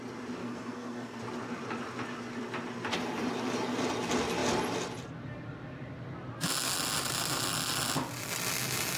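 MIG welder arc running on a steel hitch frame: a loud, dense hiss that starts suddenly about six and a half seconds in and cuts off about four and a half seconds later. Before it comes a quieter, steady hum.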